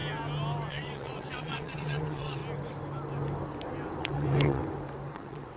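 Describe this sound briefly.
Outdoor field ambience with a steady low hum and faint distant voices.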